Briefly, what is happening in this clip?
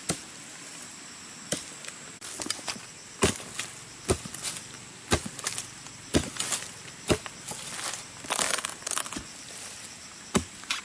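Machete blade chopping and slashing through undergrowth and a sapling's wood.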